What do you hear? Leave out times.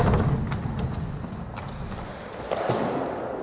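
Hockey game play in an echoing rink: several sharp stick-and-puck clacks.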